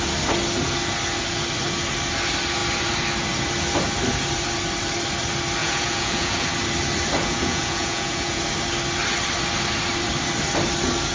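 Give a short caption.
Automatic sheet-fed screen printing machine running: a steady hum and hiss.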